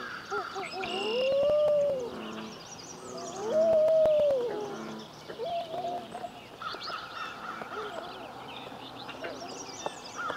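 Common loon giving two clear calls, each about a second long, that rise and then fall in pitch, the second slightly louder, with a few shorter soft calls around them. Songbirds sing high and thin throughout.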